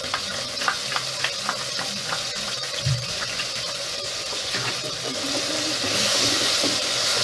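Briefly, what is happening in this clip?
Chopped vegetables sizzling in hot oil in an aluminium pot.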